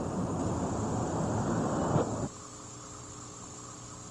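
Rumbling background noise that cuts off abruptly about two and a half seconds in. It gives way to a steady electrical buzzing hum with hiss from a blank stretch of videotape, under a thin high whine that never stops.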